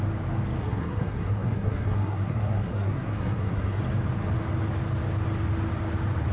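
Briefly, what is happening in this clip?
Steady low vehicle rumble with a faint steady hum, growing gradually louder.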